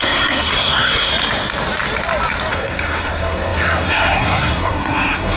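High-pitched voices of young players and spectators calling and shouting on an outdoor football pitch, over a murmur of chatter. A short steady high tone runs for about a second early on, and a few sharp knocks are scattered through.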